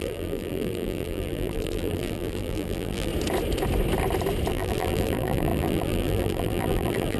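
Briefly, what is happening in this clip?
Bicycle tyres rumbling over a wooden boardwalk and plank bridge deck, recorded on a GoPro, with rattling and irregular clicks as the wheels cross the plank joints.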